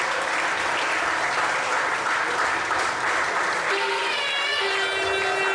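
Audience applauding steadily, with a steady held tone sounding over the clapping from about four seconds in.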